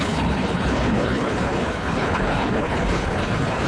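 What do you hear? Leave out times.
Loaded container flat wagons of a freight train rolling past close by: a steady rumble of steel wheels on rails, with scattered clacks as the wheels cross the rail joints.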